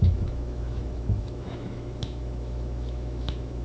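A few faint, scattered clicks and ticks of small plastic fountain pen parts being screwed together by hand, over a low steady hum.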